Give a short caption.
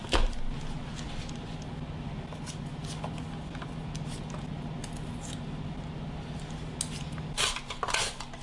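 Chef's knife cutting shallot and garlic on a plastic cutting board: scattered knocks and taps over a steady low hum.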